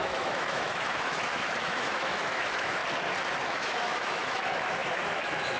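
Spectators applauding steadily, with no rise or fall in level.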